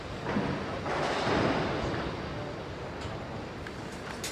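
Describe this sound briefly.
Construction-site sound.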